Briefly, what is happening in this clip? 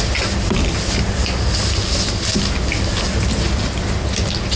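Four-week-old rough collie puppies scuffling about on fleece bedding and newspaper: scattered light taps and rustles.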